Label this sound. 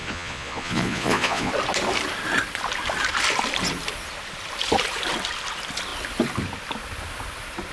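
boat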